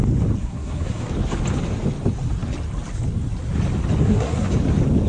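Wind buffeting the microphone in a steady low rumble, over water noise around a small plastic pedal boat.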